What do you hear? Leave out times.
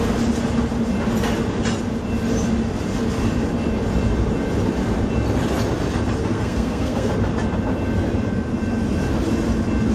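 Double-stack intermodal container train rolling steadily past, its freight car wheels clicking over the rail joints in a continuous clickety-clack and rumble.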